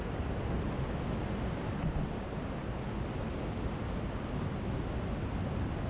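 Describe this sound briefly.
Steady rushing of a river's water, an even hiss with no breaks.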